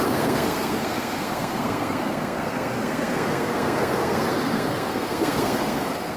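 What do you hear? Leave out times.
Small sea waves breaking and washing up a sandy beach.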